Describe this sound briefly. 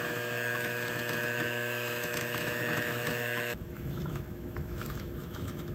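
A small electric motor spins up, with its pitch rising for a moment.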